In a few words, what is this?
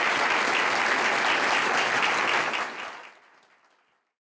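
applause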